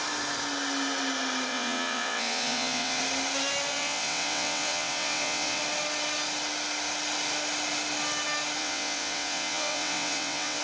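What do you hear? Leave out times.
CNC wood router's spindle running as it carves a wooden panel: a steady high whine over a dense rushing noise.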